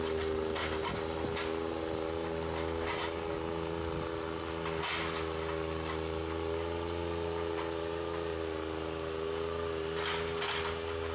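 Alstor 821 miniforwarder's diesel engine running steadily as the eight-wheeled machine drives over brush. A few sharp snaps break in over it, the loudest about halfway through.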